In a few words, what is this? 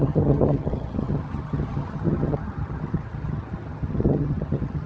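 wind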